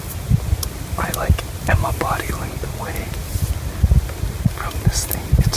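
Hushed human whispering, heard about one to two and a half seconds in and again near the end, over scattered low thumps and a few faint clicks.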